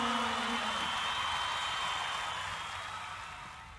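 Voices drawing out a falling note that trails off about a second in, over a hissing noise that fades steadily and then cuts off.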